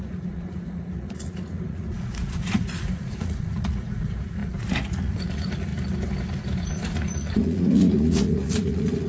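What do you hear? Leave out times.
A pot of doenjang jjigae (soybean-paste stew) bubbling on an induction hob, with many small pops and ticks.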